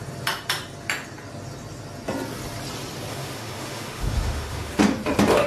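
Metal kitchenware being handled on a gas hob: a few light clinks, a knock, then a louder cluster of clatters near the end as a pan lid is taken off and pots are handled, over a steady low hum.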